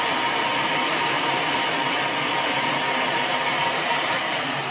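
Metal lathe running under power, turning a steel shaft while a cutting tool takes a pass along it and throws off chips. A loud, steady mechanical running noise with a steady tone through it.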